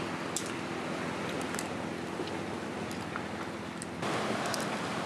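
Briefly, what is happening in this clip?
Clams sizzling in a pan over a wood fire: a steady hiss like rain, with a few sharp clicks and crackles.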